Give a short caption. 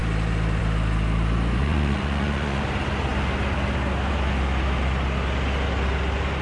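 Diesel engine of a light truck loaded with acacia logs, labouring up a steep muddy slope and running steadily under heavy load.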